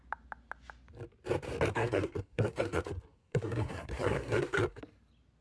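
Staged ASMR trigger sounds, not made by real objects: quick light tapping, about five taps a second with a short ringing pitch. About a second in, it gives way to two bursts of loud, rough scratching, each about a second long, which stop a little after four and a half seconds in.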